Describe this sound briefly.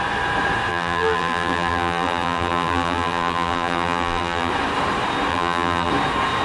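Running sound inside a JR East 209 series 3000-subseries electric train, from motor car MoHa 208-3002 with GTO VVVF inverter control.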